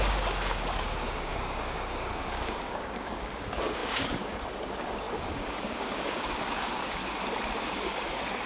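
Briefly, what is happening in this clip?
Snowmelt stream running fast, a steady wash of rushing water.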